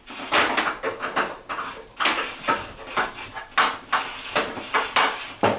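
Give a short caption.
Electrical cable being fed up through a hole in the ceiling: irregular rustling and scraping of the cable sheath against the hole.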